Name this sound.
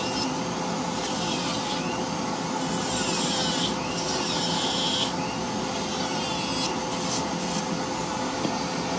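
rotary tool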